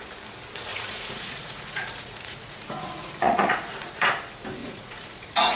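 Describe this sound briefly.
Metal spatula stirring and scraping in a stainless steel wok while spice paste and carrots sizzle in the oil, in irregular strokes.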